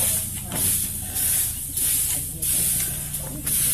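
Straw brooms and a rake swishing through threshed rice grain spread on the ground, in regular strokes about every half-second or so.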